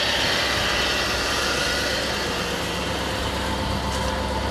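A 1970 Ford F350's 390 FE big-block V8 idling steadily, smooth and quiet like a sewing machine: a healthy-sounding idle.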